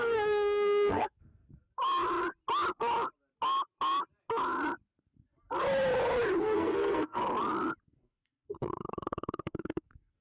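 A person's voice making loud, distorted vocal noises in bursts: a held high note lasting about a second, a string of short yelps, a longer wavering yell, and a buzzing rasp near the end.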